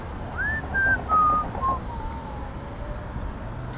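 A person whistling a short falling tune of about five notes, each a little lower than the last, about half a second to two and a half seconds in. Steady street rumble underneath.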